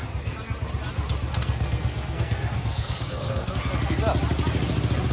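A vehicle engine running close by with a steady low pulsing note that grows louder over the seconds, amid street noise and brief nearby voices.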